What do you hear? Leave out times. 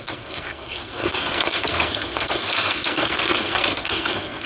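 A hazel shoot being cut with a hand tool among the stems and rustled as it is worked.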